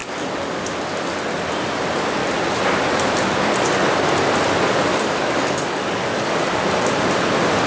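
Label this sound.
water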